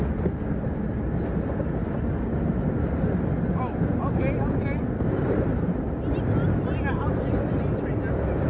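A 1932 R1 subway car running at speed through a tunnel: a loud, steady rumble of wheels on rail and traction motors. Faint voices chatter underneath it.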